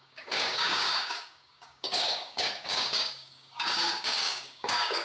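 Kitchenware clattering in about five bursts as pots and lids are shifted and stacked in a low kitchen cabinet, with some ringing knocks.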